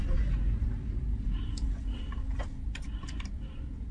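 Steady low background hum with a few faint, light clicks from about one and a half seconds in, as fingers handle the tiny antenna cable connectors on a laptop's Wi-Fi card.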